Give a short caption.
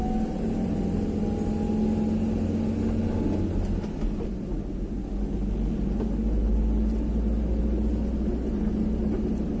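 Engine and road noise of a vehicle being driven, heard from on board as a steady low drone.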